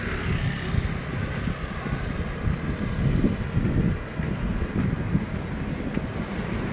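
Wind buffeting the microphone in a low, flickering rumble, with light road traffic on a wet street: a car and a motorbike passing.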